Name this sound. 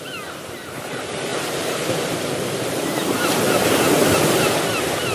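ocean waves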